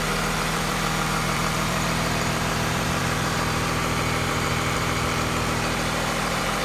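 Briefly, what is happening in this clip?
A 2000 Blue Bird bus's rear-mounted diesel engine idling steadily, heard up close at its open engine compartment.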